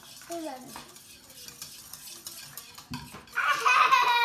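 Wire whisk stirring a glue, water and baking-soda mixture in a plastic bowl, with quick clicks and scrapes against the bowl. Near the end a loud, high-pitched squeal lasts about a second.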